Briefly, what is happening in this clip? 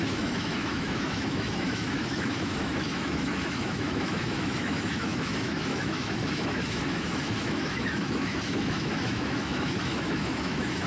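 PKP Cargo freight train of mostly empty flat wagons rolling past close by, its wheels clattering over the rail joints.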